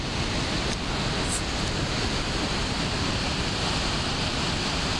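Steady rushing of Niagara's Horseshoe Falls and the rapids just above its brink, heard close up as a loud, even wash of falling water.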